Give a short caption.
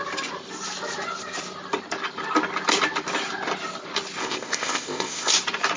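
Scattered light clicks and taps of carbon-fibre hexacopter frame parts being handled and fitted together on a wooden desk.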